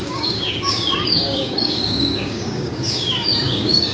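Many birds chirping at once: a constant overlapping chorus of short, falling calls, over a steady low background rumble.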